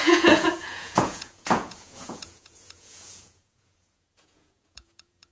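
Heeled footsteps on a hardwood floor coming closer, with a short wordless vocal sound at the start; the sound then cuts off abruptly about three and a half seconds in, leaving only a few faint clicks near the end.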